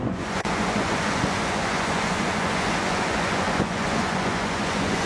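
Steady rushing of wind and churned water past the moving ferry, heard from the open deck. It cuts in abruptly about a third of a second in.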